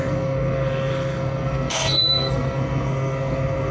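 Steady low electrical hum of running reef-aquarium equipment such as the circulation pump. About two seconds in there is one sharp click with a brief high ring after it.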